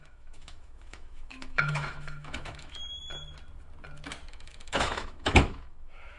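A run of knocks and clicks with two loud thumps about four and a half seconds in, over a low pulsing hum.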